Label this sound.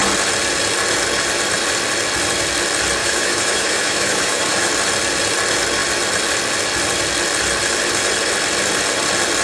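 hum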